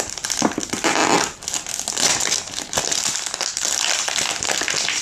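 Cellophane wrapping on a perfume box crinkling in irregular bursts as hands work it off the box, with the loudest crackle a little over one and a half seconds in.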